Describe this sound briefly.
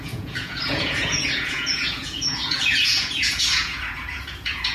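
Pacific parrotlet making scattered short squawks and chirps among scratchy rustling and clicks, in irregular bursts.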